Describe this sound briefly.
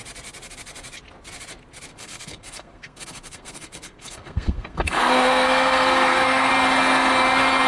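Aerosol spray can hissing quietly in short bursts as it sprays silver paint onto a brake booster.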